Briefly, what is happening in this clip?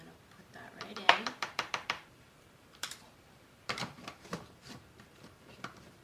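Light clicks and taps as a matcha scoop, tea tin and shaker are handled.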